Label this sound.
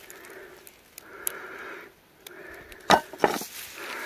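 spade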